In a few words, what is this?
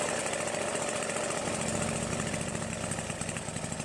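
snowblower engine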